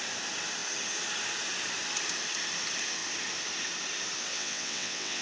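Steady, even hiss of welding-shop machinery running, with a few faint ticks a little over two seconds in.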